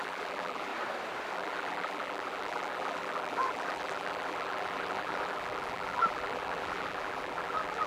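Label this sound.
goose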